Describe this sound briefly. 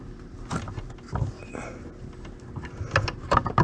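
Irregular small plastic and metal clicks and taps as fingers work a replacement automatic needle threader onto a Singer 6600C sewing machine, pushing it on until it snaps into place, with low handling rumble against the machine.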